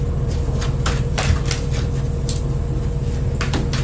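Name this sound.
playing cards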